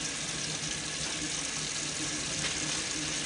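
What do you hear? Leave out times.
Water running steadily from a gooseneck tap into a stainless steel sink while hands are washed under the stream.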